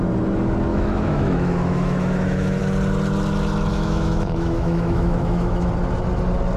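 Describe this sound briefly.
Infiniti G37's V6 heard from inside the cabin under hard acceleration.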